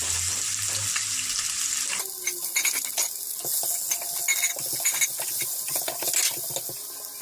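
Sliced onions sizzling in hot olive oil in a stainless-steel pan while they are stirred, with scattered clicks and scrapes of a utensil against the pan. The sizzle drops noticeably quieter about two seconds in.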